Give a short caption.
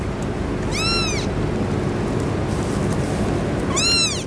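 Young kittens from a Munchkin litter mewing: about nine short, thin, high-pitched mews, each rising and falling in pitch.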